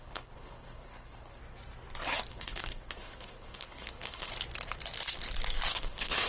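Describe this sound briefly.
Trading-card packaging being opened by hand: cellophane wrap and a foil pack wrapper crinkled and torn, with scattered sharp crackles.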